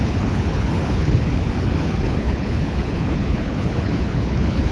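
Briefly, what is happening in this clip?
River in heavy flood, a muddy torrent rushing and churning against a washed-out roadside, making a steady, loud rushing noise with no letup.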